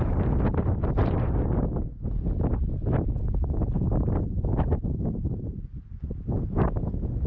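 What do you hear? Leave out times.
Strong wind buffeting the microphone.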